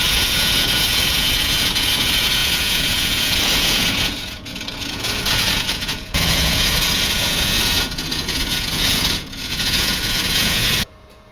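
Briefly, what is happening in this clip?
Gauge 0 clockwork cog-railway toy locomotive running.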